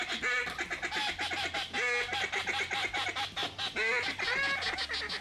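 A flock of waterfowl calling, many overlapping short calls one after another without a break.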